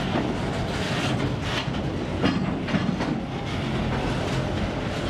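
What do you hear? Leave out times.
Container flatcars of a freight train rolling past close by: a steady rumble of steel wheels on rail with repeated clicks as the wheelsets cross rail joints.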